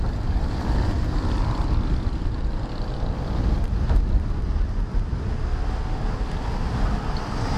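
Beach ambience: wind rumbling on the microphone over a steady rush of surf.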